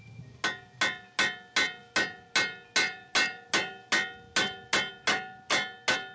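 Steady hammer blows on the rusty steel lower control arm and ball joint of a 2006 Mazda Tribute's front suspension, about eighteen strikes at a little over two a second, starting about half a second in. Each strike is metal on metal and leaves a short ringing tone.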